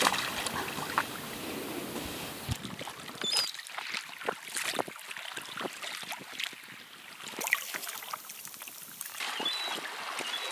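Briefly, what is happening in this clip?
Water lapping and splashing against a kayak's hull as it moves on open water.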